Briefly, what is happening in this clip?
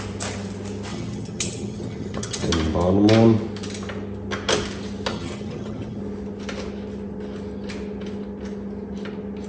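Scattered clicks and knocks of enclosure parts and hardware being fitted to a side-by-side's door, over a steady electrical hum.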